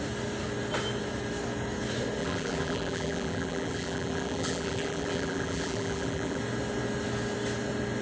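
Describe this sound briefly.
Steady hum of an idling vehicle.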